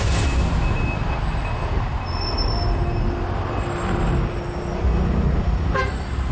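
Road traffic heard from a moving motorcycle taxi: a steady low rumble of engines and road noise, with a vehicle horn sounding briefly about three seconds in.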